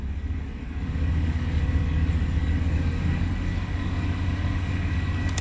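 BMW N52 inline-six engine running steadily just above idle, slightly louder from about half a second in as engine speed is raised from about 1,270 to 1,640 rpm. The engine is running smoothly at this moment, with the low-speed misfire not showing.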